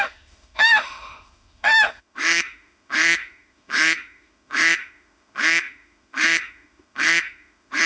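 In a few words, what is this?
duck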